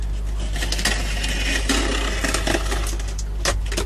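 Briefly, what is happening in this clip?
Cardboard parcel being opened by hand: a blade slitting the packing tape, and cardboard and a plastic bag rustling. Scattered scrapes and clicks sound over a steady low hum.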